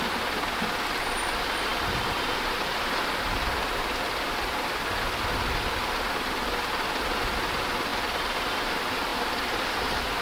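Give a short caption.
Steady background hiss with a faint steady hum: the room noise of an open microphone, unchanged throughout.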